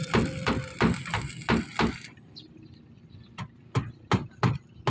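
Hammer blows on the wooden and steel formwork at about three strokes a second. They pause about two seconds in, then start again at the same pace. Under the first two seconds runs the steady crackling hiss of an arc welder, which cuts off suddenly.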